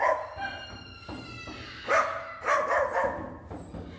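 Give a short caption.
Dogs in shelter kennels barking in rapid, repeated barks with only brief pauses.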